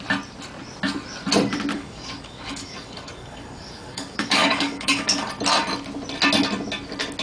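Metal clicks and scrapes of a spanner working the nut on a threaded stud, drawing a greased seal into the steel bearing housing of a swinging arm. The clicks come irregularly, busier in the second half.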